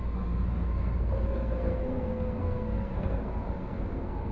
Da'an District, Taipei - Wenshan Line (Taipei Metro)
from Zhongxiao Fuxing Station to Liuzhangli Station, Sony PCM D50 + Soundman OKM II